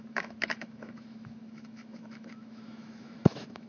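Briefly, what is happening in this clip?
Small clicks and scrapes of an HO scale model diesel locomotive being handled by hand and turned around on its track.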